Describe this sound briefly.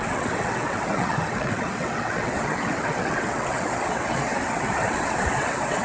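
Shallow river rapids rushing over rocks: a steady wash of moving water.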